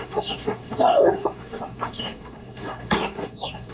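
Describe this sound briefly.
Roosters clucking in a coop over frequent short pecking taps on feed trays and dishes.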